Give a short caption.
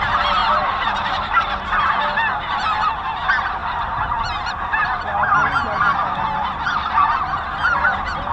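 A large flock of snow geese calling overhead.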